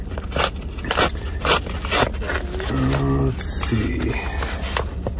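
A padded paper mailer being torn open and handled, its paper crackling and rustling in irregular snaps and tears, with one longer tearing rasp around the middle.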